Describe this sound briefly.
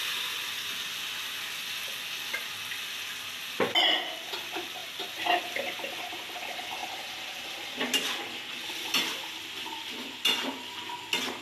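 Boiled chickpeas sizzling in hot spiced oil in a metal karai.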